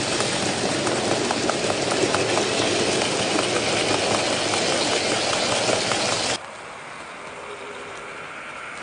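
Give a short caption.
Model train running on its track: a steady rush of wheel noise full of rapid clicking, slowly growing louder.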